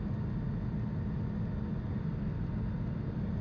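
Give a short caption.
Cabin noise of an Airbus A220 landing, heard beside the wing.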